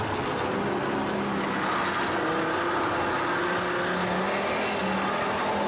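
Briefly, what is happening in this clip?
Interior sound of a heavily tuned Volvo 850 T5-R at speed: its turbocharged inline five-cylinder engine climbs and falls in pitch again and again through gear changes and corners, over constant road and wind noise in the cabin.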